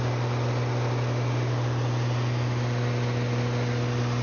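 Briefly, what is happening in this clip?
Beechcraft Baron B55's twin piston engines and propellers droning steadily in flight, heard inside the cabin as a loud, constant low hum with steady tones over it.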